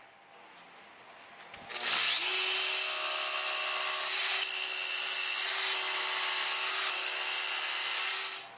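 Makita sliding miter saw switched on about one and a half seconds in, its blade cutting a small block of wood, running steadily for about six and a half seconds before it stops; a few light clicks before and after.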